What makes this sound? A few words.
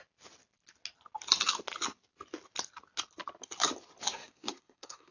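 popcorn chewing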